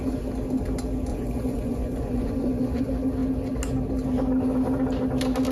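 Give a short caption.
Electric pottery wheel running with a steady hum while hands compress wet clay on the spinning wheel.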